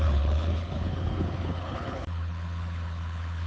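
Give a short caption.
Diesel engine of a Komatsu D31 crawler bulldozer running steadily under load as it pushes dirt, a continuous low drone.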